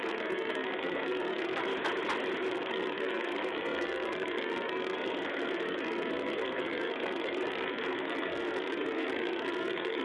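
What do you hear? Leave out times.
Commercial wok range's gas burner roaring steadily at full flame under an empty carbon steel wok, heating the new bare wok to season it.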